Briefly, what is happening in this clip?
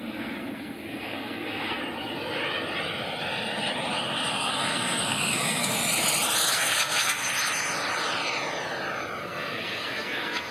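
High-power electric ducted-fan RC jet flying fast passes.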